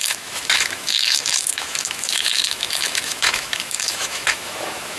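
Shell of a hard-boiled egg cracking and being peeled off by hand, with the crinkle of the plastic bag the shell pieces drop into: a quick run of small sharp crackles that dies away near the end.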